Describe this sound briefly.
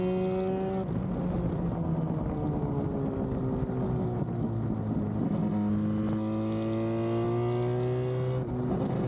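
Norton RCW588's freshly rebuilt twin-rotor Wankel rotary engine at racing speed.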